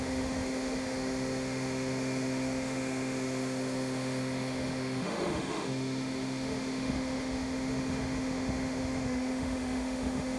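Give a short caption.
Kirby Sentria II upright vacuum cleaner running over carpet while picking up cat hair, a steady motor-and-fan hum.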